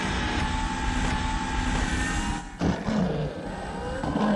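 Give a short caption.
Electric motor and propeller of a Flex RV-8 60E RC model airplane running at low throttle on landing.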